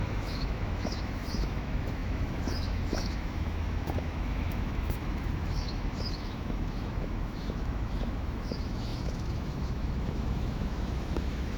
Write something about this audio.
Soundscapes > Urban
20250513 0916 city walk phone microphone
atmophere, field, recording